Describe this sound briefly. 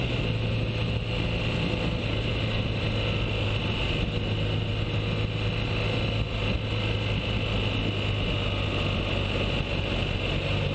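BMW R1200GS motorcycle's flat-twin boxer engine running at steady revs on a climb.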